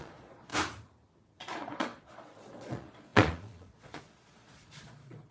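Kitchen cupboard and kitchenware being handled while a grater is fetched: about half a dozen sharp knocks and clacks, the loudest about three seconds in.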